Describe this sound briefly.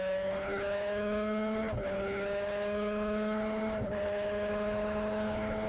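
Race car engine heard loud from inside the cockpit.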